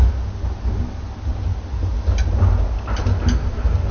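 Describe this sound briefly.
Old elevator, modernised by Ekmans Hiss, riding between floors.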